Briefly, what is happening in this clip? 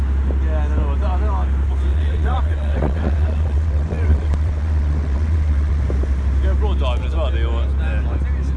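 A water taxi's engine running steadily under way, a constant low drone, with water rushing past the hull. People talk over it at times.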